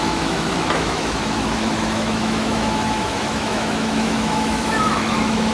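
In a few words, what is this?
machine hum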